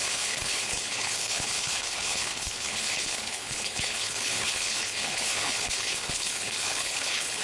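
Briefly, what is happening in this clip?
Stick (MMA) welding arc from a MegaTec 160EF inverter, a coated electrode burning along a vertical seam in a reverse-crescent weave. It gives a steady crackling hiss with frequent sharp pops. The arc is kept short, with the electrode held a little closer to the plate.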